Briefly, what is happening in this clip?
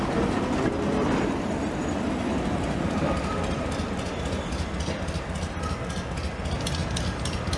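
Electric trams running past on street rails: a steady rumble of wheels on track with the rattle of the cars.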